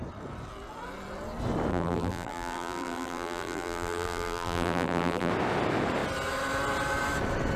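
Sur-Ron electric dirt bike's motor whining as it rides, the pitch rising with throttle and then easing slowly down, with two bursts of rushing noise.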